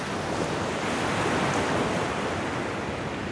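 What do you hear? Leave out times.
Ocean surf: a steady wash of waves that swells and ebbs slowly.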